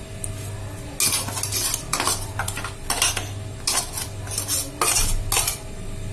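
Metal spoon scraping and tapping against the inside of a stainless steel mixer-grinder jar, emptying ground powder into a bowl. The scrapes and taps come irregularly, starting about a second in.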